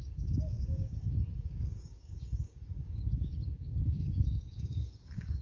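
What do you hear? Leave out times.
Wind buffeting the microphone in uneven gusts.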